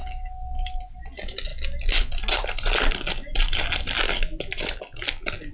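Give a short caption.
Foil wrapper of a football-card pack crinkling and tearing as it is ripped open by hand, with a few light clicks of cards being handled before it.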